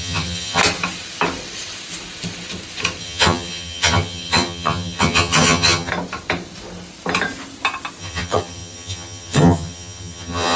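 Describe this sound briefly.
Wooden spatula stirring, scraping and knocking against a small stainless steel saucepan of stir-fried turnip and cod roe.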